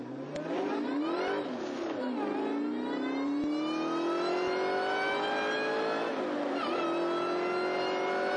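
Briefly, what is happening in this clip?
2003 SVT Mustang Cobra's supercharged 4.6-litre V8 at full throttle, heard from inside the cabin, with engine note and supercharger whine rising through the gears.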